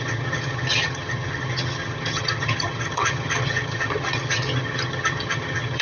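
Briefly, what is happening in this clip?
Spoons and forks clicking and scraping on plastic plates while people eat, in scattered light clinks over a steady low hum.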